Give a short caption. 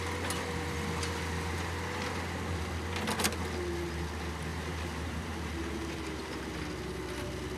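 Caterpillar crawler excavator's diesel engine running steadily under load, with a wavering hydraulic whine, as it digs and loads dirt into a dump truck. A few sharp knocks stand out.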